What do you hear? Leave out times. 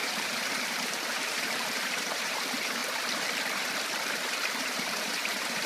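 A tiny forest brook trickling among stones: a steady, even sound of running water.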